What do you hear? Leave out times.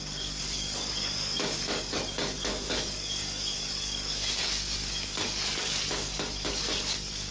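Crickets chirring steadily, with irregular clicks scattered through and a constant low hum underneath.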